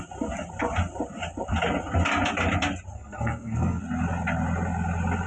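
JCB backhoe loader's diesel engine working under load as its front bucket shoves a pile of earth and roots. Roots crack and clods clatter throughout, loudest about two to two and a half seconds in. The engine runs on more steadily near the end.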